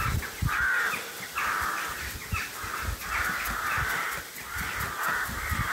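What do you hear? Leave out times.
A flock of crows cawing again and again, many calls overlapping, as they gather to roost.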